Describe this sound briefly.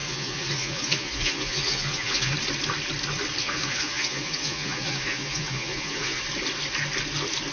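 Tap water running steadily into a sink and splashing as hands rinse a kitten's bottom under the stream.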